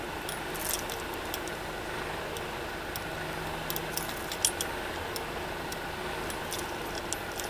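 A bunch of keys on a ring with keychains jangling and clinking as it is handled and dangled, in short scattered jingles over a faint steady background hum.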